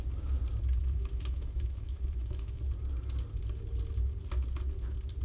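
Freshly lit wood fire crackling faintly inside the closed firebox of a Grill'D Cometa Vega sauna stove: scattered small crackles over a low steady hum.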